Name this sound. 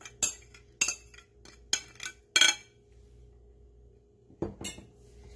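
spoon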